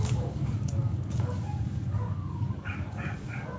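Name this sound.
rooster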